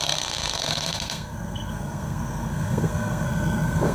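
Wooden chair and restraint straps creaking as someone strains against them: a quick run of creaks that lasts just over a second and stops abruptly, leaving only a faint hum.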